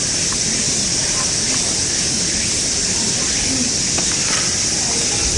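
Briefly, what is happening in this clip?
Steady, high-pitched chorus of summer cicadas buzzing without a break, with faint distant voices beneath.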